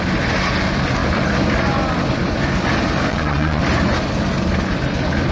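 Concrete mixer running steadily, its engine turning the drum.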